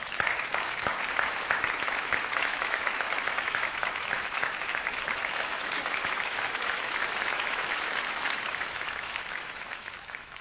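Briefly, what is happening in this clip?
Audience applauding.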